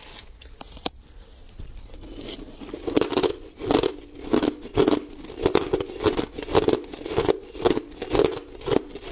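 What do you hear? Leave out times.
Close-up chewing of ice.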